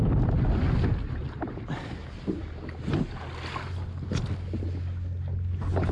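Wind buffeting the microphone on a small skiff on the water, with scattered knocks and clicks of gear being handled. A steady low hum comes in about halfway through.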